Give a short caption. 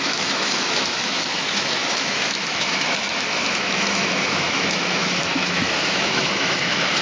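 Graham Farish N gauge Class 20 model diesel locomotive running on the track, hauling tank wagons and a brake van: a steady rushing rattle of motor and wheels on rail.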